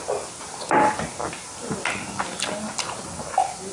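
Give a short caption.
Two people eating chicken curry and rice by hand: faint chewing and lip smacks with scattered small clicks.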